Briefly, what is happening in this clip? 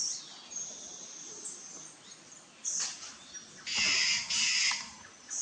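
Green jays giving about six short, harsh calls.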